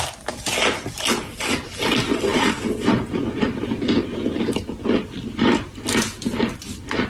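Biting into and chewing a hard, microwaved chunk of packed white powder: a run of quiet, dry crunches, several a second.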